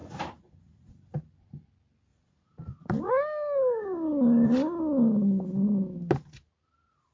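Grey tabby cat giving one long, drawn-out yowl lasting about three seconds, rising then falling and wavering in pitch: the grumbling call of an annoyed cat. A few soft knocks come before it, near the start.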